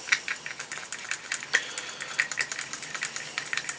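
Wooden cocktail stick stirring thinned lacquer paint in a small plastic medicine cup: irregular light clicks and taps of the stick against the cup, several a second.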